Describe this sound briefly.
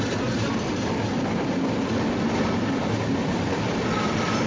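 Passenger train coach running along the track, heard from on board.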